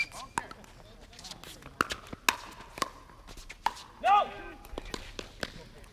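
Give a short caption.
Pickleball rallies: hard paddles striking the plastic ball, many sharp pops at irregular intervals, some in quick runs.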